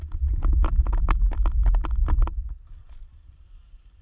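Wind buffeting the microphone of a camera mounted on a moving road bike, with irregular clicks and rattles over it; the loud rumble drops away suddenly after nearly three seconds.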